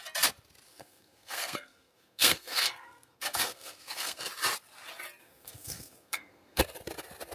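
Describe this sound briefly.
Metal shovel digging and scraping through snow down to the ground, in uneven strokes of crunching and scraping with a few sharp clicks of the blade.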